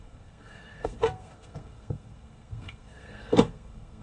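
A few light taps and clicks as small craft pieces and tools are handled and set down on a cutting mat, the loudest near the end.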